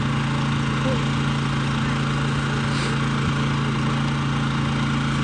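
A small engine running steadily, a constant low hum that does not change.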